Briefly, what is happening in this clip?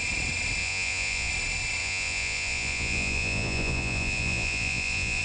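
RC helicopter in flight, heard from a camera mounted on its frame: a steady high motor and rotor whine that shifts slightly in pitch as the helicopter hovers and manoeuvres.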